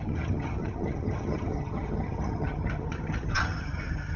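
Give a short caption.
PHA-20 diesel-electric locomotive running, heard from inside its cab: a deep, throbbing engine rumble under the noise of the moving train, with a few sharp knocks.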